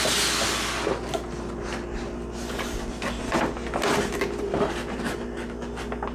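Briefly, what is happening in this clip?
A cardboard box holding a toy metal cookware set being handled: scattered knocks and taps.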